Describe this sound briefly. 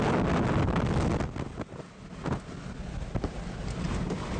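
Strong tornado wind buffeting the microphone: a loud, steady rushing noise.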